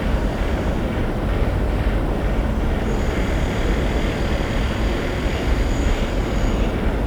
pump, drilling, cars and loud train recorded under railway bridge. Soundfield Mic (ORTF decode from Bformat) Binckhorst Mapping Project